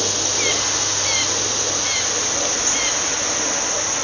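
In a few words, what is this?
blue jay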